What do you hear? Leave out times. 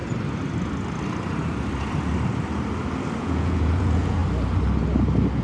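Steady rumble of wind and road noise while riding an electric motorcycle.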